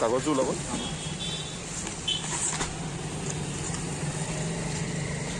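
Steady low motor hum over a background of road-traffic noise, after a brief spoken word at the start.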